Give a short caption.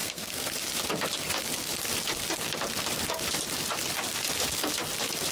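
Quarter-size hailstones and heavy rain pelting the vehicle, a dense, continuous clatter of sharp hits.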